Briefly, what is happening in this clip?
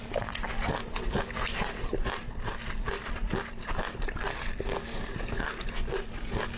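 Close-miked crunching of shaved ice coated in passion fruit pulp being bitten and chewed.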